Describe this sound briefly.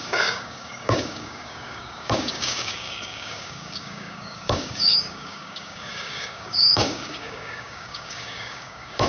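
Sledgehammer blows on the top of a wooden fence post, driving it into the ground.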